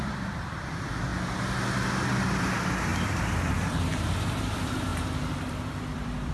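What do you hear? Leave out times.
A car driving slowly past on the street, engine running and tyres on the road.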